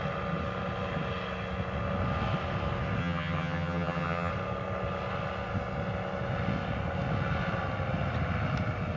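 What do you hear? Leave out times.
Powered paraglider's paramotor, engine and propeller droning overhead.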